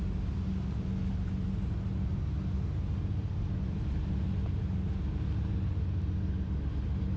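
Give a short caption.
Boat's 200-horsepower outboard motor running steadily under way, a low, even drone, with wind and water rushing past the hull.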